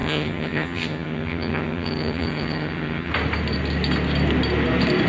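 A scatter of light metallic clicks and clinks over a steady low hum that stops about five seconds in.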